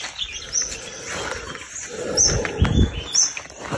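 Small birds chirping repeatedly with short high-pitched calls. Under them is the rustle of someone walking through garden growth, with a few low footstep thumps a bit past halfway.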